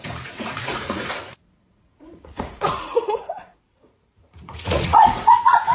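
Water splashing in a bathtub as a cat scrambles in it, then after a break a run of short, rapidly wavering high cries, with more splashing in the last seconds.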